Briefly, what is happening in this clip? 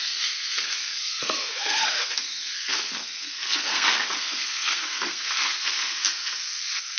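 Tent fabric rustling and camping gear being handled, with scattered sharp clicks and knocks from the tent fittings and a folding cot's frame, over a steady hiss.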